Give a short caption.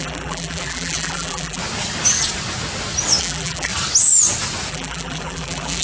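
Short, very high-pitched animal chirps and squeaks over a steady outdoor hiss.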